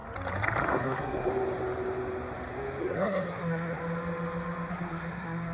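Large RC racing catamaran's electric motor whining as the boat launches with a splash and speeds away across the water over a hiss of spray; the whine steps up in pitch about two and a half seconds in, then holds steady.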